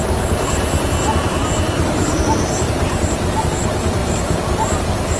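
Tropical roadside ambience: insects chirping, with a faint steady high whine and a regular high chirp about twice a second, over a low background rumble.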